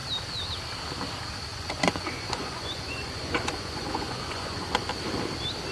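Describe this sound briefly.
Rural outdoor ambience: a steady high-pitched insect drone with many short bird chirps, and occasional sharp clicks and rustles.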